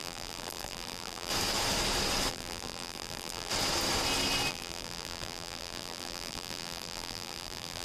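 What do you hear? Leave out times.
Samosas deep-frying in hot oil in a kadai: a steady sizzle and bubbling with small scattered crackles.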